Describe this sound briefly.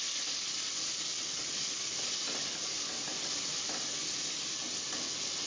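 Chopped tomatoes frying in hot oil with onions and spices in a steel pot: a steady sizzle. A silicone spatula stirs through them, with a few soft scrapes.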